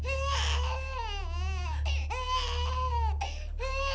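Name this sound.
baby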